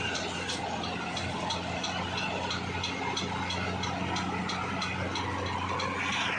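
Tractor diesel engines idling steadily, with a light regular ticking about three times a second.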